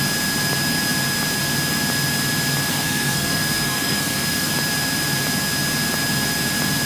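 Cabin noise of a Cessna 172N Skyhawk in flight: its four-cylinder Lycoming engine and the airflow make a steady, unchanging drone with hiss, and a thin constant high whine sits over it.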